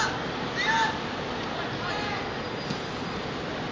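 Footballers shouting during a goalmouth scramble: three short, high calls over steady outdoor pitch noise.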